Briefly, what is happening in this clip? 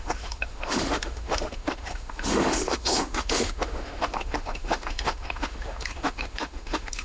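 Close-miked eating: wet chewing and mouth clicks with several louder slurps as long vegetable stems and sausage in chili oil are sucked in and chewed, over a steady low hum.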